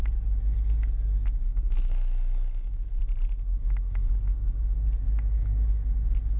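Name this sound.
car engine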